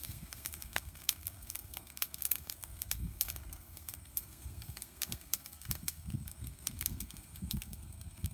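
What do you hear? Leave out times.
Petrol-soaked grass burning on the ground, crackling with many small sharp pops over a low, uneven rumble.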